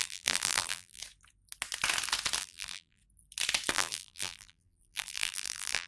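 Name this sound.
clay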